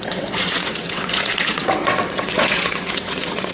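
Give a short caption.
Clear plastic wrap crinkling and crackling as it is peeled and pulled off a flat board by hand, uneven, with a few sharper snaps.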